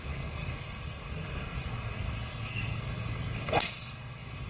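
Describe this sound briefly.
A driver striking a golf ball off the tee.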